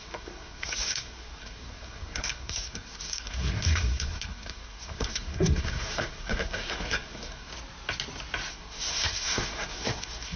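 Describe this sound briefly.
A sheet of origami paper rustling and crinkling as it is handled and folded, with crisp clicks as creases are pressed flat against a wooden tabletop.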